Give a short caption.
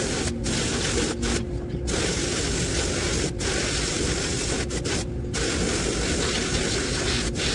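Sandblast cabinet gun blasting abrasive at reel mower parts to strip old rust and paint.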